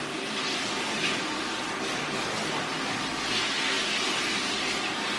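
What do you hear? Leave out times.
Water spraying steadily from a handheld shower sprayer onto a wet dog's coat in a stainless-steel tub, a continuous hiss, over a steady mechanical hum.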